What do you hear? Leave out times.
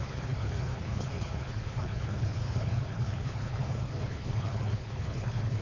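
Karosa B961 articulated city bus heard from inside the cabin while driving: a steady low engine drone with road and body noise.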